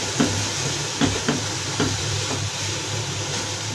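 Wooden spatula stirring and scraping thick coconut and milk-powder barfi paste in a nonstick pan, with a few light knocks against the pan over a low steady hiss.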